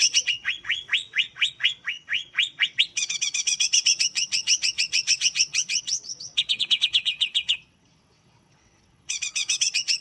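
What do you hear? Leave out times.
Greater green leafbird (cucak ijo) singing two loud bursts of fast, rapidly repeated high notes, many of them rising sweeps.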